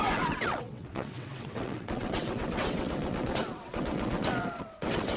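Battle gunfire: rapid rifle and machine-gun fire with many overlapping shots, packed closely and without a break, and a short falling tone about four and a half seconds in.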